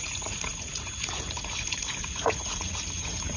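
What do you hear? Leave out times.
Kitchen knife scraping the skin of a tongkol tuna held over a basin of water, with water trickling and splashing.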